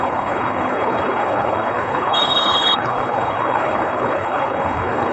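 One short, steady referee's whistle blast, about half a second long, a little over one and a half seconds in, over steady open-air field noise.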